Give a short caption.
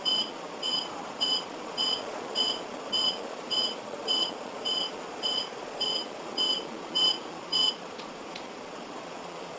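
IV-18 VFD clock's alarm buzzer beeping.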